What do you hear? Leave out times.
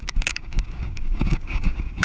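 A back-mounted GoPro jostling on a German shorthaired pointer running through tall dry grass: irregular knocks and rattles of the camera and harness, grass brushing against it, and a steady low rumble.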